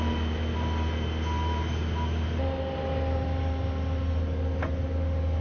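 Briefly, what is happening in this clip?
Diesel engine of a Bobcat skid-steer loader running steadily at a constant speed.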